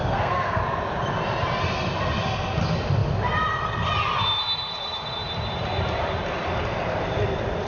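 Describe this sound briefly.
Volleyball rally in a large hall.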